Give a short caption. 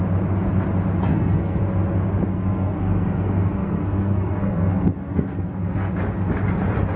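Steady low engine drone of heavy vehicles, with irregular knocks and rattles scattered through it.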